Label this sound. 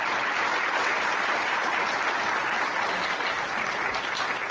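audience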